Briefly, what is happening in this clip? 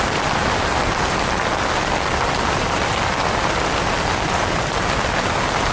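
Steady rain pattering on an umbrella canopy.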